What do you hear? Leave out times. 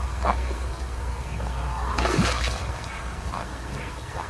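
A flock of greater flamingos calling.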